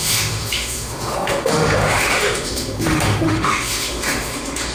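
Water poured from a plastic dipper splashing over a child and onto a tiled floor, with a sudden loud splash about one and a half seconds in and a smaller one about three seconds in.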